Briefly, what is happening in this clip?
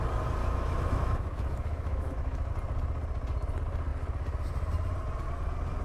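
KTM 390 Adventure single-cylinder motorcycle engine running while descending a steep road on engine braking, with a steady deep rumble.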